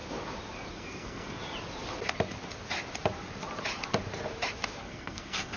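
Cleaver slicing a luffa gourd into rounds, each stroke ending in a sharp tap on the woven bamboo tray, about eight irregular chops starting about one and a half seconds in. Faint bird chirps in the background before the chopping begins.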